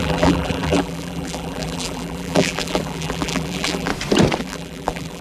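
Small clicks and knocks, then a car door slammed shut about two-thirds of the way in.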